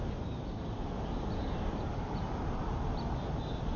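Steady low wind rumble on an outdoor camera microphone, with a few faint, short, high chirps.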